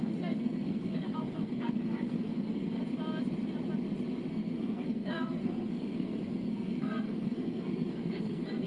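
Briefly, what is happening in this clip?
Steady low mechanical roar throughout, with short high chirps scattered over it.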